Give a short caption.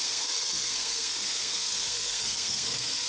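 Diced carrot, tomato and green pepper sizzling in hot oil in a pot, just tipped in on top of sautéing onion and garlic: a loud, steady hiss that slowly eases.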